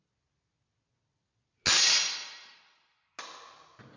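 Air rifle shot: one sharp report about two seconds in that rings out for about a second. A quieter clack follows about a second and a half later.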